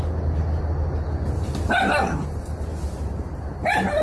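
A dog barks twice, once about halfway through and again at the very end, over a steady low rumble.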